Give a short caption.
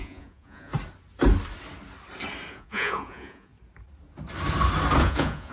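Knocks and clatter of sheet-metal air-handler cabinet parts being handled. There are several sharp knocks.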